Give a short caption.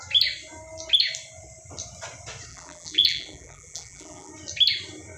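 A caged prinia (prenjak) calling freely: five loud, sharp chirps at uneven gaps, each sweeping down in pitch.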